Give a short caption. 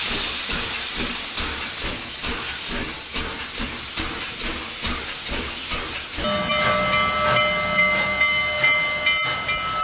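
Union Pacific 844, a 4-8-4 steam locomotive.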